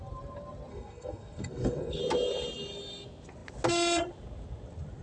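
A car horn gives a short, loud honk about four seconds in, heard from inside a car in street traffic. A fainter horn-like tone sounds for about a second shortly before it.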